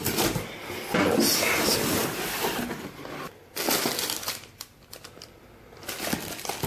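Cardboard packaging being handled as a box flap is opened, then plastic wrap and a zip-lock bag crinkling as hands rummage through bagged security cameras and lift out a bag of cables. Loudest in the first half, with a quieter pause a little after the middle.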